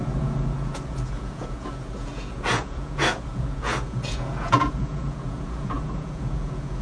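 Steady low hum from the playback system, with a handful of soft, irregular clicks in the middle, while a vinyl LP is readied on a record player.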